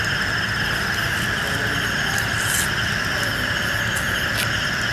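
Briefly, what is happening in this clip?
Night insect chorus: a steady chirring, with a higher trill that comes and goes.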